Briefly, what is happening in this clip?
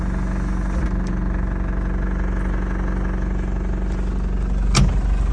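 Mitsubishi Delica Star Wagon's turbo-diesel engine idling steadily, with a few short clicks and knocks over the top.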